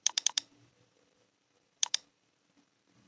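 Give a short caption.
Computer mouse button clicking, each click a quick double snap of press and release, over near silence.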